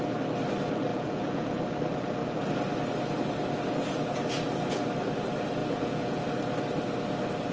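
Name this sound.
milling machine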